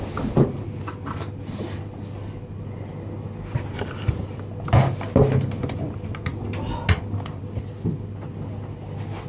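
Handling noises in a small room: scattered knocks and clicks of things being moved and set down, the loudest two close together about four and a half seconds in and another about six and a half seconds in.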